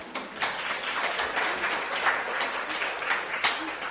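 Audience applauding, many hands clapping together. It starts at once and dies away near the end.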